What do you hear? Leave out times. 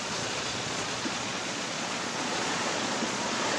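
Hurricane rain and wind, a steady rushing noise with no letup.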